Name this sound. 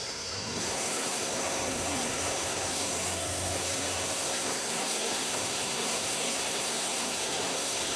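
milling machine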